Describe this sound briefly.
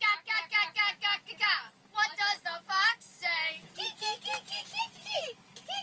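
A group of children singing and chanting together in high voices.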